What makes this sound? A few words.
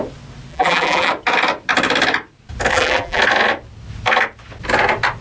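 plastic sheet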